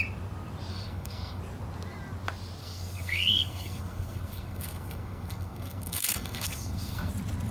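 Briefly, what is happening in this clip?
A few short rising bird chirps over a low, steady hum.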